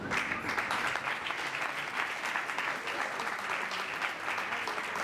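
Audience clapping steadily, many hands at once, starting abruptly.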